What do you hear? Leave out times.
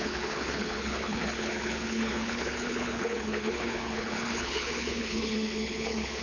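Electric concrete needle vibrator running.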